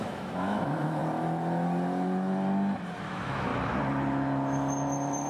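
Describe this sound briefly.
Rally cars accelerating hard one after another, their engines revving up through the gears with the pitch climbing steeply and falling back at each gear change.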